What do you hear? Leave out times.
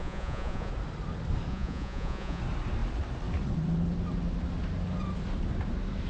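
Steady low rumble of wind and road noise on a bicycle-mounted GoPro riding slowly along a busy street.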